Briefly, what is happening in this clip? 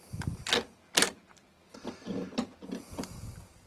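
A cordless impact driver briefly runs the nut on a lawn mower's drive wheel, mixed with clicks and knocks of the tool and the plastic wheel being handled.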